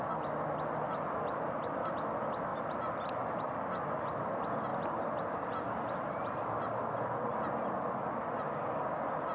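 Steady, dense chorus of a flock of ducks and geese calling together, quacks and honks blending into one continuous babble.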